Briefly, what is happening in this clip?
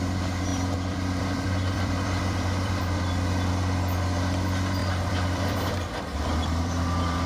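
Komatsu D68E bulldozer's diesel engine working under load, its low note dropping out and changing pitch several times as the load shifts.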